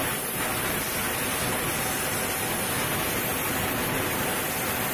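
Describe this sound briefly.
Fiber laser cutting machine cutting sheet metal: a steady rushing hiss with a faint hum beneath it.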